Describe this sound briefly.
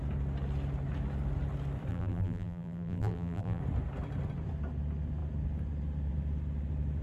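Hitachi ZX48U-3 mini excavator at work: its diesel engine runs steadily as the machine tracks and moves its boom, with a few short knocks along the way.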